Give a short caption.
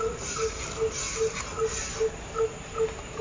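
A cow being hand-milked into a steel pail.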